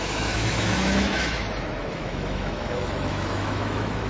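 Classic open-top sports car driving past close by, its engine and tyre noise swelling to a peak about a second in and then fading away. A low, steady engine hum from other classic cars carries on underneath.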